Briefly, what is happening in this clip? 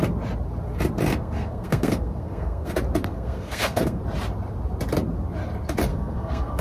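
Irregular soft rustles and clicks of hands working a fitting into the round opening of a canvas tent's stove jack, over a low steady rumble.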